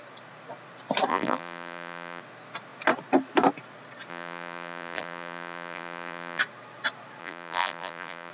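Hands opening a box of hockey cards: scattered taps, clicks and scrapes of fingers and nails on the box as the lid is worked loose. The loudest are two sharp clicks about two and a half seconds in, with another cluster of clicks in the last few seconds.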